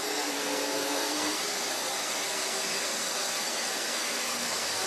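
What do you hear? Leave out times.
Festool plunge-cut track saw running along its guide rail, cutting through a wooden panel, with its connected dust extractor running alongside.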